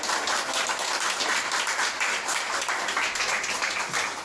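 A small group of people applauding, a dense run of hand claps.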